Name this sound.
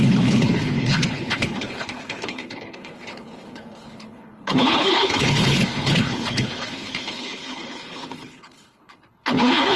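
car engine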